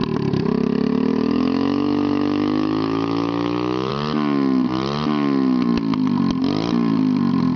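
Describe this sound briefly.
Z100 step-through motorcycle's small single-cylinder four-stroke engine revved through a bare straight 1x1 exhaust pipe with the DB Killer baffle removed. It is blipped repeatedly.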